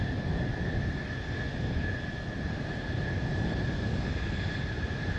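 Mitsubishi F-2 fighters taxiing, their General Electric F110 turbofans giving a steady high whine over a low rumble.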